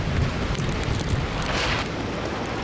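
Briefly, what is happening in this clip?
Strong storm wind gusting and buffeting the microphone, with rain falling on wet pavement.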